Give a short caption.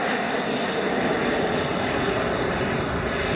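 Turbine engine of a large radio-controlled model jet running at high power through its takeoff and climb.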